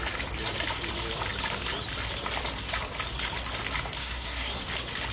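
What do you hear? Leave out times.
Small water fountain trickling and splashing steadily into a pond.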